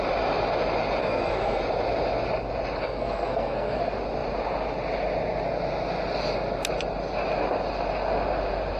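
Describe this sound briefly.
Steady rushing noise over a low engine hum.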